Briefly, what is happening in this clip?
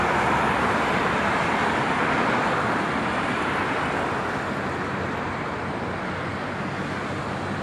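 Street traffic: cars passing one after another, their noise swelling and fading.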